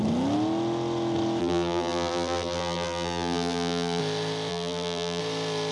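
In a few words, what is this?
truck engine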